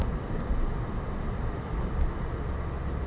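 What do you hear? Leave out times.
Engine hum and road noise heard inside a car's cabin while driving along at a steady pace, with a couple of brief knocks.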